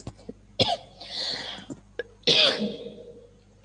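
A person coughing twice, about a second and a half apart, the second cough louder, with a few faint clicks just before the first.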